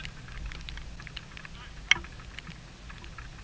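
Distant players' calls and shouts across an outdoor football pitch over a low steady rumble, with one sharp knock about one and a half seconds in, a football being kicked.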